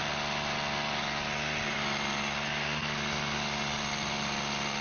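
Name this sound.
power tool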